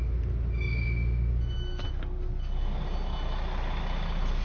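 Train door warning beeps: two high beeps about a second apart, then softer tones and clicks from the door mechanism, over the train's steady low rumble. A loud hiss builds near the end.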